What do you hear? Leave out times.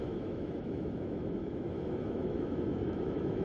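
Steady rush of heavy surf surging and foaming against a rock ledge, mixed with wind buffeting the microphone.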